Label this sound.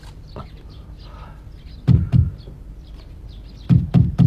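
knocking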